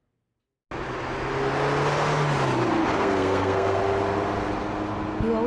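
A car passing: a rush of road and engine noise that cuts in suddenly about half a second in, swells to a peak and then slowly fades, with engine tones gliding downward as it goes by.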